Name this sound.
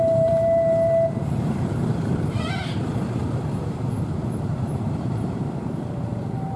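crossing alarm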